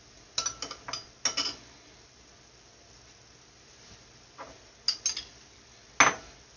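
Butter knife clicking and clinking against a dish while butter is spread on bread: a quick run of about five clicks in the first two seconds, a few more near five seconds, and one loudest clink a little after six seconds.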